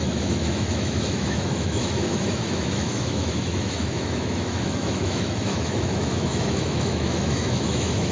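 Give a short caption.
Freight train of gondola cars rolling past, a loud steady rumble of steel wheels on rail.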